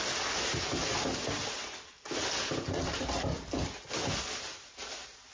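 Plastic bags rustling and crinkling as decorations are handled and rummaged through in a storage bin, with a brief pause a little over two seconds in.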